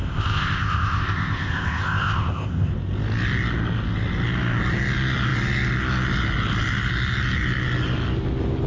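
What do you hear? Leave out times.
Polaris RZR side-by-side's turbocharged engine running under load, its revs climbing and dropping again and again as it is driven through sand, with a rushing hiss that comes and goes.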